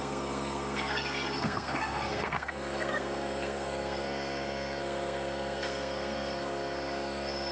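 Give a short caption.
Random orbital sander with its dust extraction running steadily against a car door panel.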